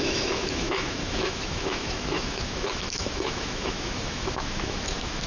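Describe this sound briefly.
Close-up mouth sounds of biting and chewing soft broccoli: scattered small wet clicks.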